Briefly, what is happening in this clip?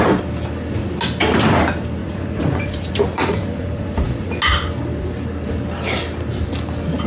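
Spoon and fork clinking and scraping against a plate while eating, in irregular sharp clicks, some louder knocks among them.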